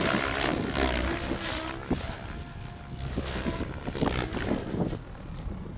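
SAB Goblin 700 Sport electric RC helicopter flying overhead: its brushless motor and rotors whine and whir, with the pitch gliding up and down as it manoeuvres. The sound grows fainter in the second half, with wind rumbling on the microphone.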